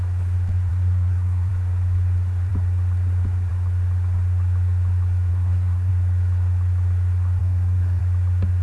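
A steady low hum, with a few faint light clicks scattered through it.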